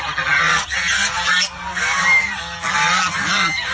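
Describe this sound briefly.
A brood of white goose goslings peeping in a continuous, overlapping chatter.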